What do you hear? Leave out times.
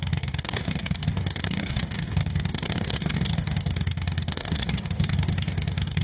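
2009 Harley-Davidson Heritage Softail's air-cooled V-twin running steadily through Rush slip-on mufflers with 1.75-inch baffles, a deep, even exhaust pulse.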